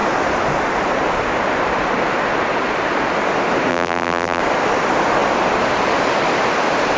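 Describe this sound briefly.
North Sea surf breaking and washing up a sandy beach in a steady roar of noise, with some wind.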